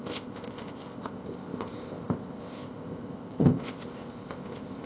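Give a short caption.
Young kittens playing on a wooden floor: scattered light taps and scrabbles of paws and toys.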